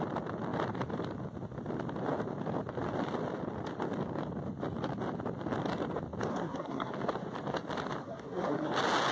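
Wind rushing over the microphone with the road noise of a moving vehicle, a steady noisy rumble that gets louder and harsher a little before the end.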